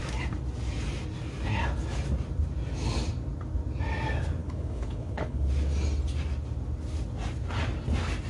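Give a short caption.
Scattered light clicks and knocks of metal parts and tools being handled under a car, beside its transmission.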